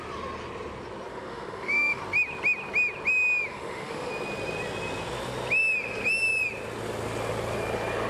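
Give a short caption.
Runs of short, sharp, high whistle blasts.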